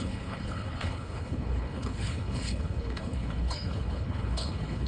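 A few light clicks and knocks from a motorcycle rear wheel and chain being worked out of the swingarm, over a steady low rumble.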